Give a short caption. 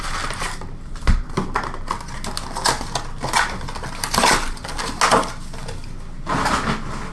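Cardboard retail box of hockey card packs being torn open, with the packs pulled out and set down: irregular tearing and rustling of paper and cardboard, with sharp taps.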